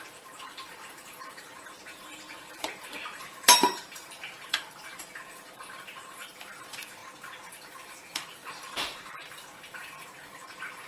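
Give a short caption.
A hand-held cutter scraping and ticking as it scores soft burfi in a steel tray, over a faint steady hiss.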